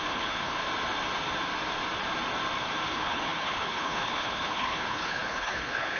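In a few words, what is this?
heat gun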